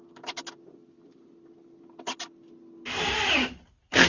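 Cordless drill/driver driving pan-head screws into a coroplast panel: a few clicks, then the driver runs for just under a second about three seconds in and its motor winds down in pitch. A sharp knock comes near the end.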